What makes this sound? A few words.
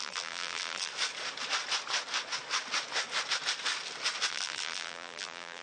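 classifier sieve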